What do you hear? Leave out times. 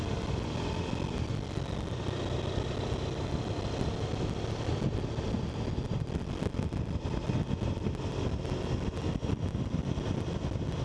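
BMW R1200RT flat-twin motorcycle engine running under way, heard from a camera mounted on the bike, as the bike gathers speed.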